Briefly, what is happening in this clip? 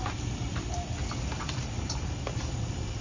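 Hands turning and rubbing seasoned whole snapper in a stainless steel bowl, making scattered, irregular small wet clicks and taps over a steady low hum.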